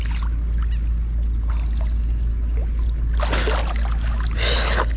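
Water splashing and sloshing in two short bursts, one a little past halfway and one near the end, over a steady low rumble.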